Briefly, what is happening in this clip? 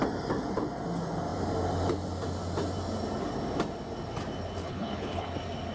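New US-built diesel-electric locomotive 6606 and its passenger coaches passing close by as the train slows into the station. The engine hums low and steady, and the wheels knock over the rail joints several times.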